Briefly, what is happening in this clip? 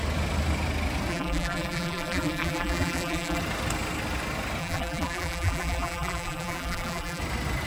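Volkswagen Tiguan Allspace's 1.4 TSI four-cylinder petrol engine idling with a steady low hum.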